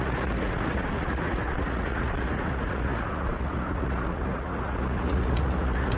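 Steady wind noise buffeting the microphone of a camera riding along on a moving bicycle, mixed with the rumble of tyres rolling on the paved lane. A few light ticks come near the end.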